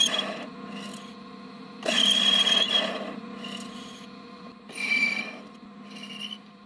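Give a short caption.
Derbyshire Model A lathe running with a steady motor hum while a carbide insert tool cuts a metal bolt, a continuous scraping sound.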